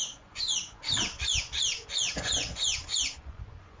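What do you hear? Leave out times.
Young munia (emprit) chicks begging to be fed.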